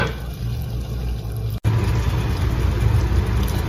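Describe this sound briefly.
Soy-sauce liquid at a rolling boil in a stainless steel saucepan, a steady low bubbling rumble.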